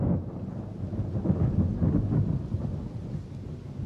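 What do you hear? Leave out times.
Rolling thunder rumbling over a hiss like rain.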